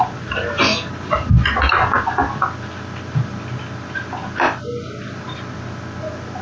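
Scattered faint clicks and light knocks in a quiet room, with one sharper click about four seconds in.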